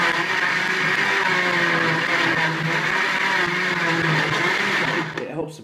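Kenwood countertop blender motor running at full speed with a steady whir, blending yogurt, milk and apple that are now fluid enough to churn freely. It cuts off about five seconds in.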